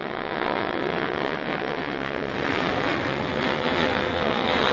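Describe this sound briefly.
Large high-wing military transport plane flying overhead.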